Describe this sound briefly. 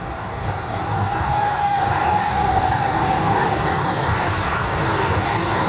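Railway crossing warning bell ringing steadily while an electric commuter train passes, wheels clattering over the rail joints.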